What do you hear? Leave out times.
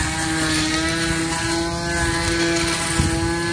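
Cordless battery-powered electric grass trimmer running with a steady high motor whine while it cuts through grass and weeds.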